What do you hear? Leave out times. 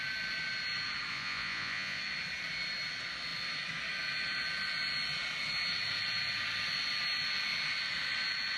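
Sound-equipped N scale Burlington Northern SD40-2 model locomotive running, its sound decoder playing a diesel engine through a tiny speaker.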